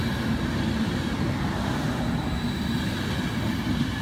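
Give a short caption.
Electric locomotive hauling a long train of Intercity coaches past at close range.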